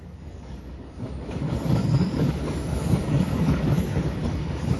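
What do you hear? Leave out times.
JR Shikoku 2700-series diesel limited express train approaching and passing close by at speed.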